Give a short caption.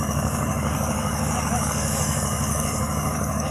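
Feed mixer wagon running loud and steady as it unloads mixed feed into the bunk.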